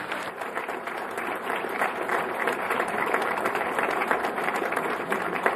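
A large audience applauding: a dense, steady patter of many hands clapping.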